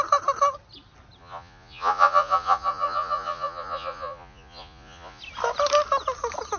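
A person calling chickens with a rapid, evenly repeated clucking call, about seven pulses a second at a steady pitch, in three runs of about two seconds with short breaks between.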